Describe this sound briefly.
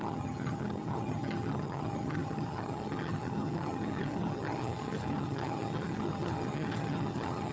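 Electric hand mixer running steadily with a constant motor whine, its twin beaters whisking a runny flour batter in a plastic bowl.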